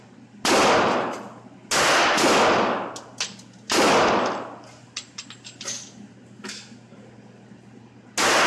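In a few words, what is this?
pistol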